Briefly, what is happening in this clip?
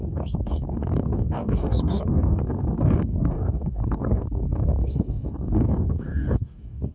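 Shepherd's whistle commands to a working sheepdog.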